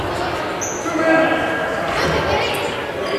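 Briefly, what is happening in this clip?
A basketball bouncing on a hardwood gym floor, with knocks scattered through, under the voices of players, coaches and spectators in a large, echoing gym.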